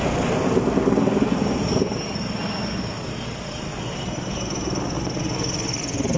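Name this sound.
aircraft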